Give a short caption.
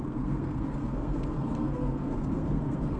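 Steady road and engine rumble inside a moving car.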